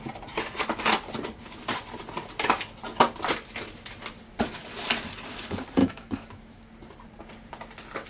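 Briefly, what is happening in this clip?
Hands handling a baseball card box and its wrapped packs on a table: cardboard flaps worked open, pack wrappers crinkling and packs tapping down in many short clicks and knocks.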